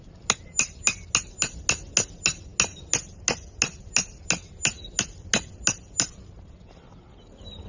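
Hammer blows, about nineteen evenly spaced strikes at roughly three a second, each a sharp metallic hit. They stop about six seconds in.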